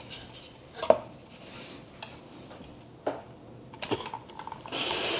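Eggplant being sliced on a mandoline: a few sharp clicks of the slicer and its hand guard, then a short, soft scraping swish near the end as the eggplant is pushed across the blade.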